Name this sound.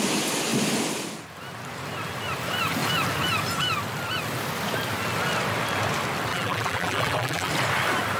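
rain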